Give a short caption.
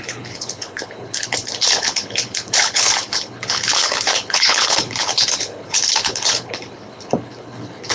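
Foil trading-card pack wrappers crinkling and being torn open, with cards handled and shuffled, in irregular rustling bursts.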